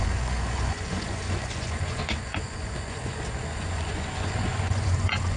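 A wooden spoon stirring in a pan of vegetables and water, with two sharp knocks against the pan about two and a half seconds in. Near the end a glass lid is set down on the pan with a clink, over a low steady hum.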